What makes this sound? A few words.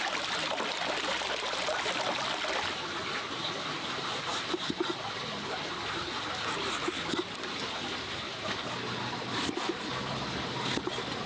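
running water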